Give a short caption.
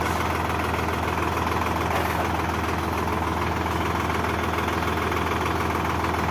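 Sonalika Tiger tractor's diesel engine idling with a steady drone.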